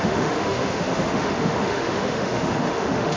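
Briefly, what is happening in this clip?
A CSR/Mitsubishi electric multiple-unit train passes close by on the tracks.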